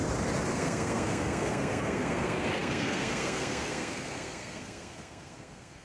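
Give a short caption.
Ocean surf.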